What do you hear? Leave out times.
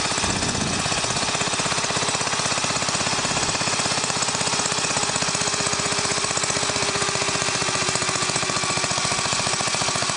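The JAP engine of a 1947 Clifford Mk1 two-wheeled walking tractor running steadily under load while it pulls a plough through the soil.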